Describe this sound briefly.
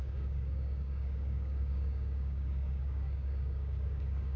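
Cabin sound of an Alexander Dennis Enviro400MMC (E40D) double-decker bus on the move: a deep, steady diesel engine drone with road rumble.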